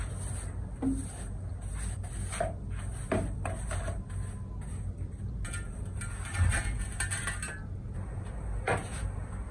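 A long-handled broom working over a concrete floor: a few light knocks of the wooden handle and head, and a rough scraping stretch about six and a half seconds in.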